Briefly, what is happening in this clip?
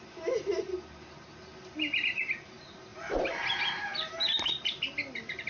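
Caged sooty-headed bulbul singing in short, varied trilled phrases.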